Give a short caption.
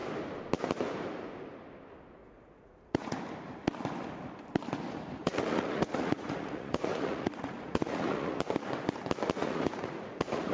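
Consumer firework cake (battery) firing shot after shot: rapid launch thumps and bursting reports over a constant crackle.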